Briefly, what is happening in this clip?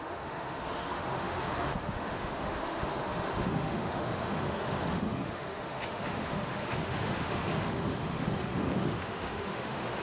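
Miniature steam locomotives passing close by: steam exhaust and wheels running over the small-gauge track.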